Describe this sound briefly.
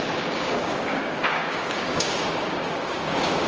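Hydraulic shake table driving a full-scale three-storey timber-panel prefab building through a triaxial 1 g simulated earthquake.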